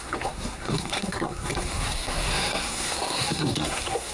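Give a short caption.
Irregular plastic and metal clicks and knocks as a clamp-on rod holder on a small boat's gunwale is loosened, shifted and tightened.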